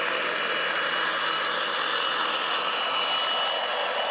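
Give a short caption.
Jakadofsky Pro 6000 model gas turbine of a large-scale RC Eurocopter EC-120 helicopter running, a high turbine whine over a steady rush of rotor and exhaust.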